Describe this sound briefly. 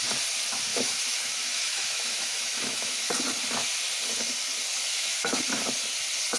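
Chopped onion frying in hot fat in a metal pan: a steady sizzle with frequent clicks and scrapes of a wooden spoon stirring.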